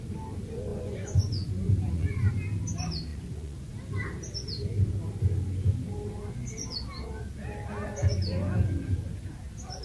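A songbird calling over and over: a short, high call of two or three quick falling notes, repeated about every one to two seconds.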